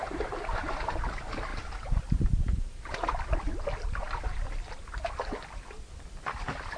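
Hooked bass thrashing and splashing at the water's surface beside a kayak, in three bouts, with a low thump near the middle.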